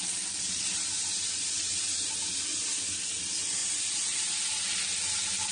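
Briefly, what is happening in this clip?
Bottle gourd stems and potato pieces sizzling in hot oil in a wok as they are stirred.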